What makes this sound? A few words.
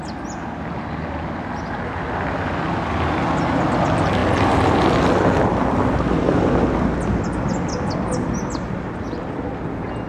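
engine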